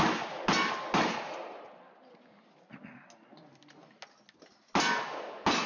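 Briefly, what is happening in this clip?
Gunshots from cowboy action shooting guns.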